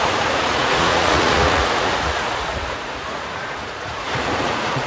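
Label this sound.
ocean waves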